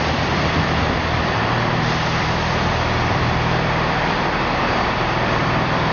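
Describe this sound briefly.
British Rail Class 158 diesel multiple unit pulling into the station.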